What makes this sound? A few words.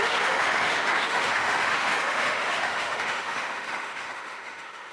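applause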